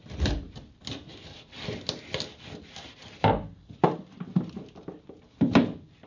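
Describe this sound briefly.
A steel chisel scraping and prying at an old plywood backer board sealed to a fiberglass hull.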